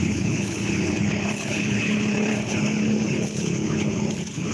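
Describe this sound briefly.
Stick (arc) welding on a 70cc motorcycle's kick-start lever: the arc crackles steadily, with a steady low hum under it.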